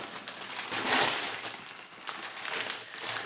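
Plastic packaging bag crinkling and rustling in several bursts as it is pulled open and a prebaked pizza crust is slid out of it.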